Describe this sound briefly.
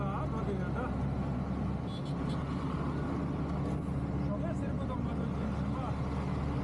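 Auto-rickshaw engine running steadily under way, a low drone with road and traffic noise, heard from inside the open cab.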